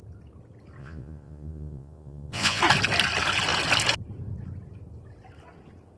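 A low steady rumble, joined about two seconds in by a loud burst of rushing, hissing noise that lasts about a second and a half and cuts off abruptly.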